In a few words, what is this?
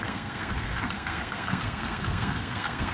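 horse hooves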